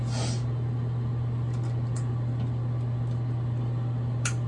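Electric hair clipper buzzing steadily in a low hum, with a short rustle near the start and one sharp click about four and a half seconds in.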